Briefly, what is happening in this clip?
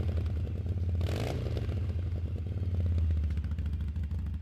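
Harley-Davidson Sportster 883 Ironhead's air-cooled V-twin running steadily at idle.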